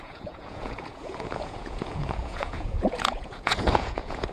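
Lake water lapping against shoreline rocks around a landing net held in the water, with a couple of sharp knocks a little past three seconds in.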